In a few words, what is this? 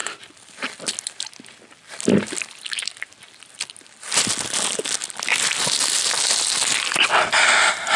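chewing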